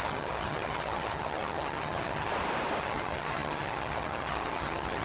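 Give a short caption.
Cherry Creek running: a steady, even hiss of flowing water.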